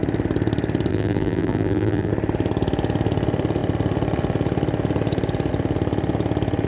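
Small fishing boat's engine idling steadily with a fast, even firing beat.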